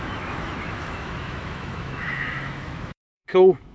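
Renault Captur's electric power-folding door mirror motor running as the mirror swings back out, over a steady hum inside the car. The sound cuts off abruptly near the end, and a short spoken word follows.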